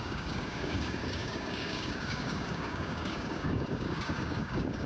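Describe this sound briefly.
Wind buffeting the microphone and the rumble of bicycle tyres rolling on concrete as the camera moves along with a fixed-gear bike held in a wheelie. A faint whine slowly rises and falls in pitch several times above the noise.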